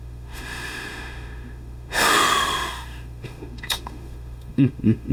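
A man breathes in, then lets out a long audible sigh about one and a half seconds in. A single click and a few short low vocal sounds follow near the end.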